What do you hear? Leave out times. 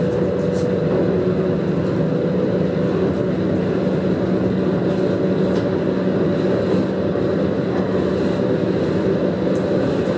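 Steady running drone of a diesel railcar heard from inside its driver's cab, a Siemens Desiro class 642: an even engine hum over rolling rumble.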